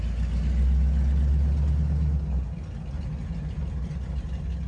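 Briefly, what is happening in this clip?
A 1974 Ford Bronco's engine and exhaust heard from inside the cab while driving.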